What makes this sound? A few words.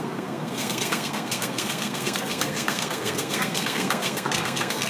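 cocktail shaker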